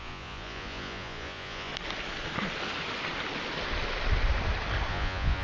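Wind outdoors: a steady rush that slowly builds, with low buffeting of wind on the microphone from about four seconds in, and a single sharp click about two seconds in.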